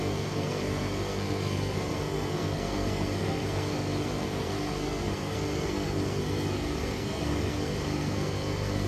Container port, Valparaíso, Chile - containers
between big stacks of cooling containers - recorded during 'drone lab' workshop @ Tsonami Festival 2014
Región de Valparaíso, Chile